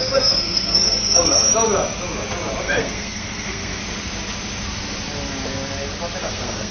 at a tire shop, tires being replaced on several cars, sound of machines, air pumps, hydraulic ramp. mechanics making appointments with customers, chatting.